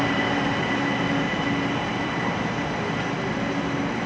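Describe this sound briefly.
ÖBB electric multiple unit running at the platform, its traction motors giving a steady high whine over a rumble. After an abrupt cut, a quieter train rumbles on a farther track.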